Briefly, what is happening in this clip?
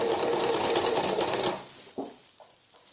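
Domestic Millepunti sewing machine stitching piping onto heavy upholstery fabric, running steadily.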